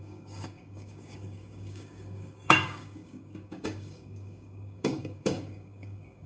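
Stainless steel bowl and plate clanking together as the bowl is turned upside down onto the plate and handled. There is one loud clank about two and a half seconds in, a lighter one a second later, then two more half a second apart.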